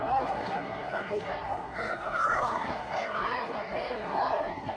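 Many voices talking and shouting over one another, the chatter of a football crowd.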